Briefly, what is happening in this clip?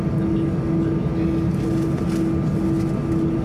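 Airbus A320 cabin noise while taxiing with the engines at idle.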